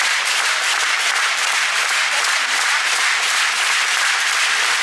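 A large arena crowd applauding steadily, a dense, even clatter of many hands clapping.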